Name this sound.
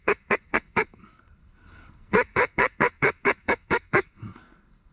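duck call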